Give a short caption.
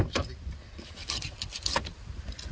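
Kitchen knife cutting and scraping through the bony armour plates of a pleco on a wooden cutting board.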